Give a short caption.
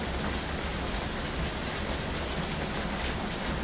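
Steady rain falling, with the taps of individual drops on surfaces audible through the continuous hiss.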